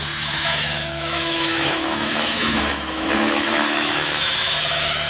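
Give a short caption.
Radio-controlled model helicopter flying, its rotor and motor whine sweeping up and down in pitch as it manoeuvres and passes.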